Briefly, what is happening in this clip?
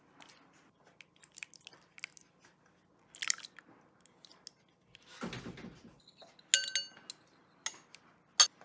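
Instant Pot Pro Crisp pressure cooker venting steam through its release valve.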